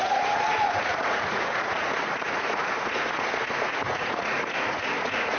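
Audience applauding steadily, with a voice cheering briefly near the start and a short high whistle near the end.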